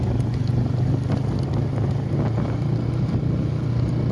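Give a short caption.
Motorcycle engine running while being ridden.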